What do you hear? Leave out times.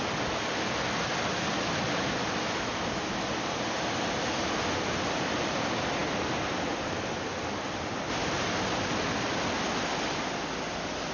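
Sea surf breaking and washing over a rocky shore: a loud, continuous rush of churning water.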